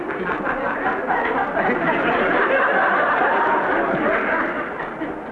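Studio audience laughter, a dense wash of many people laughing together that dies away near the end.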